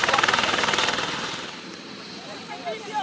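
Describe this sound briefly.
Eurocopter EC130 light helicopter on the ground with its rotor turning: a loud, rapid, steady blade chop over engine whine.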